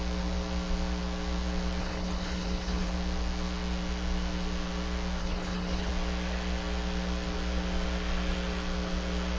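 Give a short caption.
Steady electrical mains hum with a buzzy stack of overtones, carried on the eagle webcam's audio feed and unchanging throughout.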